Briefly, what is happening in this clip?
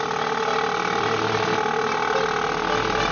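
Small boat outboard motor running steadily.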